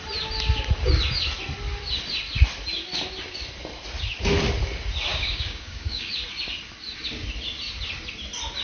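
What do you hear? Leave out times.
Chickens clucking: many short, high calls repeating throughout.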